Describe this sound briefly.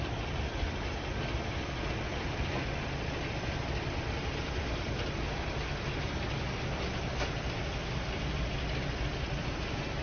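Scania R520 tractor unit's V8 diesel engine idling steadily, with its energy mostly low in pitch and a few faint clicks over it.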